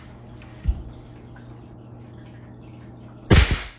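Ruger Air Hawk .177 break-barrel spring-piston air rifle, fitted with a stiffer piston spring, firing once near the end: one sharp crack with a short tail. Earlier there is a small click and a short low thump from handling the rifle.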